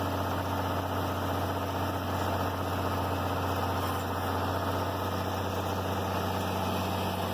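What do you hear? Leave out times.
International Harvester 706 tractor engine running steadily at set PTO speed, driving a Vermeer 504C round baler.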